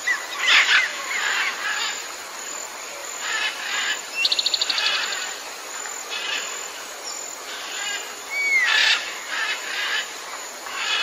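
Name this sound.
birds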